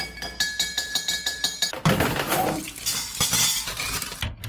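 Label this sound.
spoon and microwave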